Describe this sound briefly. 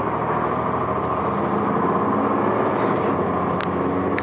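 Cabin sound of a 2002 Blue Bird CS 40-ft transit bus: its Cummins ISC diesel engine running steadily through the Allison B400R transmission, with road noise and a couple of sharp interior rattles.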